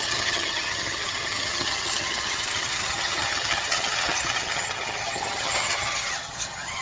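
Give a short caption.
Radio-controlled toy dump trucks running.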